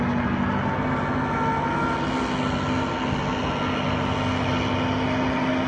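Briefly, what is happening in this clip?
An engine running steadily.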